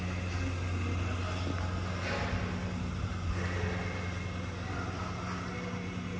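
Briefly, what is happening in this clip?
A steady low hum that runs on unchanged.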